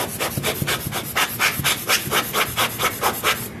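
Hand-squeezed rubber bulb air blower pumped rapidly, about six sharp puffs of air a second, blowing dust off an exposed DSLR sensor.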